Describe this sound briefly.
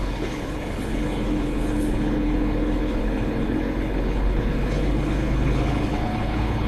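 Idling engine of an articulated Mercedes-Benz Citaro G C2 city bus standing at a stop: a steady low hum.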